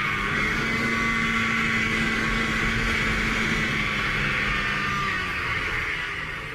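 Snowmobile engine running at a steady speed, then easing off near the end.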